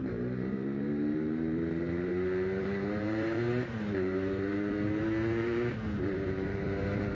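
Yamaha RX-King's 135 cc two-stroke single-cylinder engine pulling the motorcycle up through the gears: its pitch climbs steadily, falls back sharply about three and a half seconds in and again about five and a half seconds in as it shifts up, then holds steady.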